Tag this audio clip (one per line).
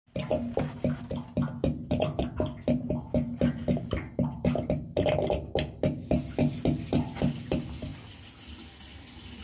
gurgle
shower
rhythmic
drain
flowing
liquid
sink
water
draining
trickle
flow